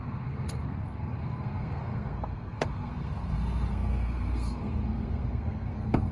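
Sharp clicks from the fog light's plastic wiring connector being handled and unplugged, three in all, over a steady low background rumble.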